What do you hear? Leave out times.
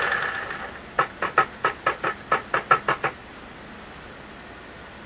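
Arriflex 35-3 film camera's running mechanism winding down after being switched off.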